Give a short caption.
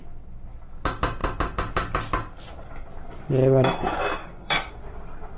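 Wooden spoon stirring a vegetable stew in a stainless steel pot with faint scrapes.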